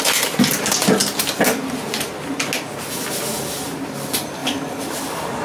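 A foil sachet crinkling and being snipped open with a run of sharp crackles. Then fine whipped-cream powder pours into milk in a glass bowl with a soft, even hiss, followed by a few more crinkles of the foil.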